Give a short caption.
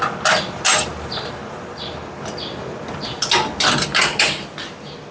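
Knocks and clatter of a plastic laundry basket and a glass-panelled wooden double door being shut and latched.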